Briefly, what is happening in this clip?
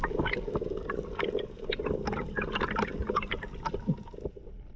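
Underwater sound picked up by a camera at a coral reef.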